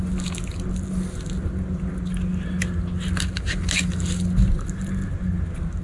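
Fillet knife slicing into a flounder along its backbone, with scattered crisp clicks and crunches as the blade works through the flesh. A steady low hum runs underneath.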